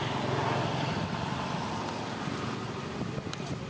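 Steady outdoor background noise: a low rumble with an even hiss over it.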